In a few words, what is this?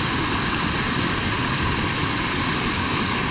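creek water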